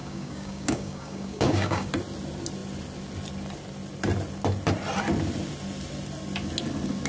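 Oil sizzling steadily as sweet wheat-flour bondas deep-fry, with a steel slotted spoon knocking and scraping against the pan several times as the bondas are stirred and lifted out.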